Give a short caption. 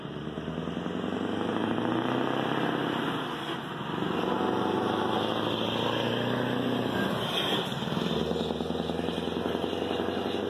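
A heavy lorry's diesel engine pulling away with a loaded trailer. It rises in pitch through several gear changes, with brief drops between them.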